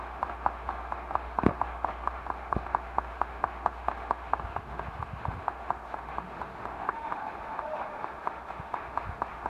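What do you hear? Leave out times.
Audience applauding, with one set of claps close by standing out in an even beat over the crowd's clapping.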